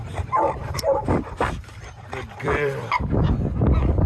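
Excited dogs whining and yipping: a few short high cries, then one longer whine about three seconds in, followed by steadier noise.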